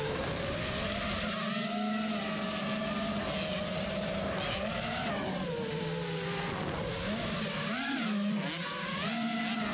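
Racing drone's electric motors and propellers whining, the pitch swooping up and down with the throttle, with a sharp rise and drop near the end.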